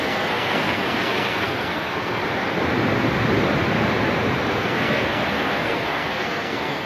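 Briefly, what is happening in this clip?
Sea surf washing steadily, with wind buffeting the microphone.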